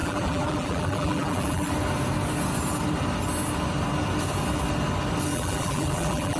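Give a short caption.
Conveyor-belt car floor mat cutting machine running with a steady hum and a constant low tone.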